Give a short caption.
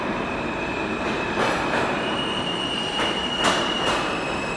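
Subway train running through the tunnel.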